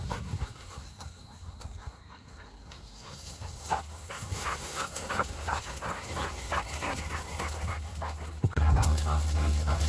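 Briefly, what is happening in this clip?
Hunting dog panting hard close to the microphone in quick, rhythmic breaths, worn out from running in the heat.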